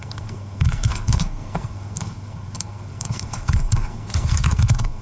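Keystrokes on a computer keyboard, with mouse clicks among them, in two short runs: one about a second in and a longer one from about three to five seconds in.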